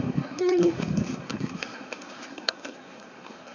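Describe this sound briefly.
A dog moving about on stone paving slabs: scattered light clicks and scuffs.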